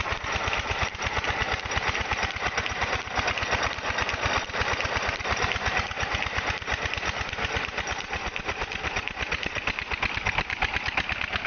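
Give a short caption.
12 hp Petter diesel engine running steadily with a rapid, even beat as it drives a tube well pump, with water pouring and splashing from the delivery pipe.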